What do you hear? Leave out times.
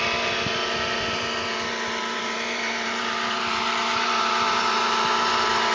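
Electric wood planer (jointer) machine running steadily: a constant mechanical hum with several steady whining tones.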